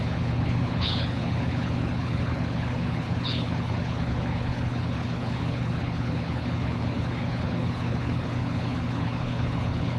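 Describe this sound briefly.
A steady low mechanical hum throughout.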